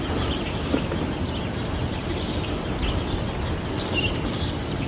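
Steady low background rumble with faint, scattered high bird chirps; one chirp stands out about four seconds in.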